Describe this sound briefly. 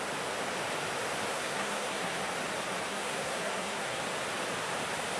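Floodwater of a swollen river rushing and churning around concrete bridge piers: a steady, unbroken rush of fast whitewater.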